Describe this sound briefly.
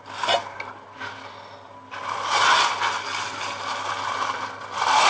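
Baking paper rustling and scraping as food is handled in a parchment-lined pan.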